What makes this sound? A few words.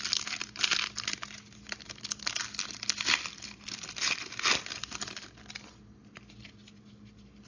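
card pack wrapper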